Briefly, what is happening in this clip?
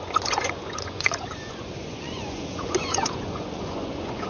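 Dolphins heard underwater over a steady wash of water noise.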